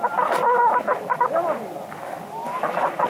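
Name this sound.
chicken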